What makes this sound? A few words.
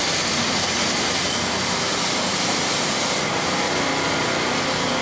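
street traffic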